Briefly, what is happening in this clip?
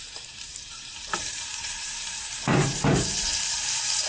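Soaked dried pollack strips sizzling as they fry in oil in a small aluminium ramen pot, stirred with chopsticks that tap against the pot.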